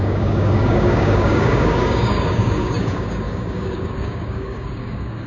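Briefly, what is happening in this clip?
NJ Transit commuter train passing close by: the rumble and rail noise of the passenger cars with a low hum.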